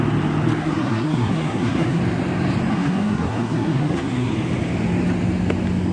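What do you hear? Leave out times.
A car engine running with road noise as the car moves along, its low hum shifting in pitch as the speed changes.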